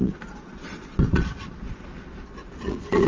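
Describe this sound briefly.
Fired clay pottery being lifted out of a brick kiln: ceramic plates and lids scrape and knock against each other and the brick floor in irregular bursts.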